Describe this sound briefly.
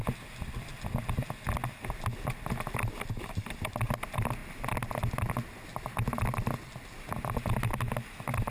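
Wakeboard skimming across lake water while towed by a cable: a continuous rushing, splashing hiss of spray with frequent uneven surges.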